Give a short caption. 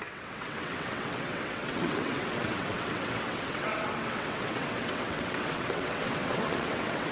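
Steady splashing of water polo players swimming and churning the pool water.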